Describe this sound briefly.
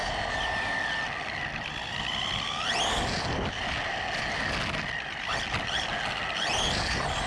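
Small brushless RC truck running on asphalt, heard up close: the electric motor's whine rising and falling with the throttle over the rumble of tyres and drivetrain.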